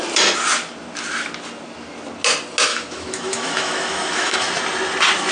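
A few sharp metal clicks and clunks, about five spread over a few seconds, from handling a metal lathe's carriage and controls, over a faint steady hum.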